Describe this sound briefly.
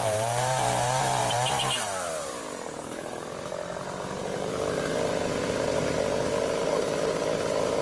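A two-stroke chainsaw cuts through a thick fallen log at full throttle, its pitch wavering as the chain bites.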